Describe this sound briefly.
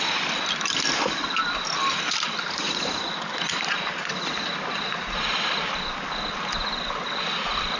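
An insect trilling steadily, a high thin pulsing note, over a quiet outdoor hush, with a few sharp clicks.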